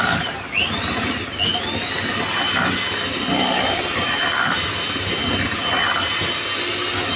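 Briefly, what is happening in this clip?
Electric hand mixer running, its beaters whirring through cake batter of creamed butter, sugar and eggs in a metal bowl.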